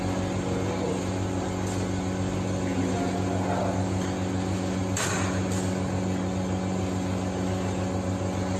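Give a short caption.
Steady mechanical hum.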